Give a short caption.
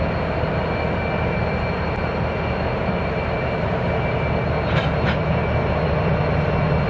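Genesee & Wyoming Australia diesel locomotives running steadily as the grain train moves slowly.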